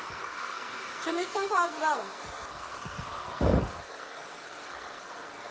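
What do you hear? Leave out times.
Handheld hair dryer running steadily with a thin motor whine, blowing on wet hair to dry it. Several short low gusts come through as the airflow is swung across the hair.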